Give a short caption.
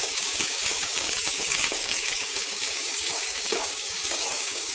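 Chopped onions and garlic sizzling in hot mustard oil in a kadai, with occasional taps and scrapes of a wooden spatula stirring them.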